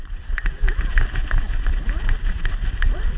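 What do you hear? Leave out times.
Handling noise from a GoPro strapped to a dog's back.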